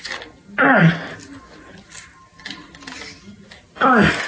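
A person's voice making two short vocal sounds that fall steeply in pitch, one about half a second in and one near the end, with a few sharp clicks and knocks just after the start.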